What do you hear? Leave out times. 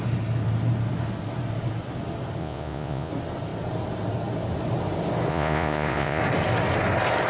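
An automatic soft-cloth car wash heard from inside the vehicle: water spray on the body.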